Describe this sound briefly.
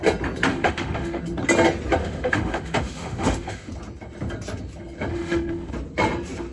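Young puppies whimpering and yelping in short calls, amid frequent clicks and knocks.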